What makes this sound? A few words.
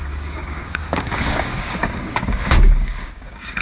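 car door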